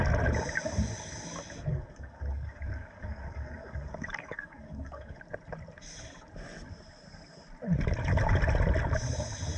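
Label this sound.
scuba bubbles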